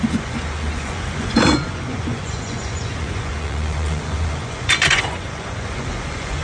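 Seeds and stringy pulp being scooped out of a raw pumpkin with a steel spoon, with two sharp metal clinks: one a little under one and a half seconds in, and a short rattle of clinks about four and a half seconds in.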